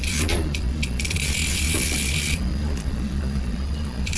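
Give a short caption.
A large conventional trolling reel being cranked in spurts, giving a high rasping whir that starts and stops, over the steady low rumble of the boat's engine idling.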